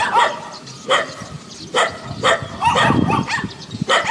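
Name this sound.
dog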